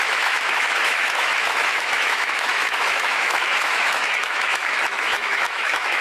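Audience applauding: a dense, steady clatter of many hands clapping, swelling in just before and holding throughout.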